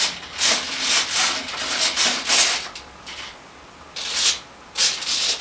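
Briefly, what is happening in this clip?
Servos of an RC model MiG-29 jet driving its twin rudders and tailplanes through full throws.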